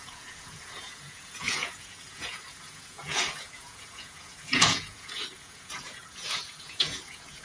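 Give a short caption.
A spatula stirring chicken pieces in a thick spiced sauce in a stainless steel pan: several wet scraping strokes at uneven intervals over a faint steady hiss.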